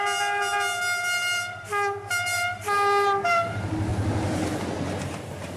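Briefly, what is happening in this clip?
A quick succession of train horn blasts at different pitches, about a dozen, many cut off abruptly.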